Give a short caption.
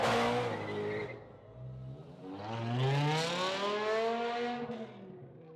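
BMW M3 E92's V8 with a custom exhaust under hard acceleration.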